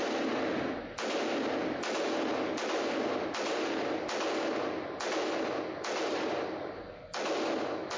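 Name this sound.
rifle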